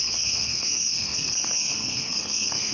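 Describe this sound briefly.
A large flock of quail chicks peeping continuously, a dense chorus of countless overlapping high-pitched peeps.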